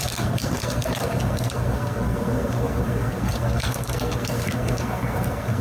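Small plastic toy wrapper crinkling and tearing as it is picked open by hand: faint, irregular crackles, busiest in the first second.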